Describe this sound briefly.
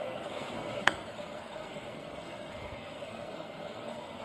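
Steady machine-like hum throughout.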